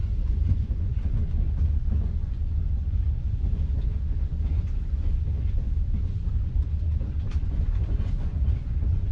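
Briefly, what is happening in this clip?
Steady low rumble of a moving passenger train heard from inside the carriage, with scattered faint clicks from the running gear.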